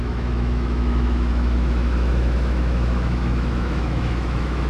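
An engine running at a steady speed: a loud, even low hum that does not change in pitch.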